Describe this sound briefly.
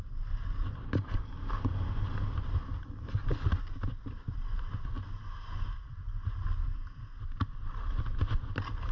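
Skis scraping and hissing over chopped-up snow during a downhill run, with a low rumble of wind buffeting the camera microphone and many sharp knocks scattered throughout.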